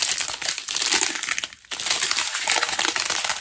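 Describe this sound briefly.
Thin plastic bags of diamond painting drills crinkling as a strip of them is lifted and shuffled by hand.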